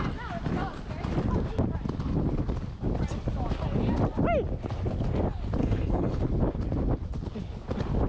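Wind buffeting the microphone over the hoofbeats of a horse going at speed on a woodland track. A short falling call comes about halfway through.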